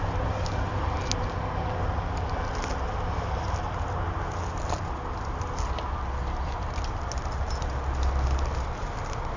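Dry weeds and brush crackling and rustling with many quick clicks as people and a dog push through them on foot, over a steady low rumble.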